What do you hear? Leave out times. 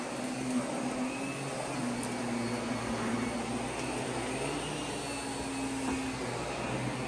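Miele vacuum cleaner running.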